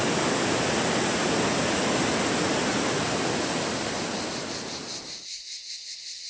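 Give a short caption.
Steady rushing of waterfalls pouring into a lake.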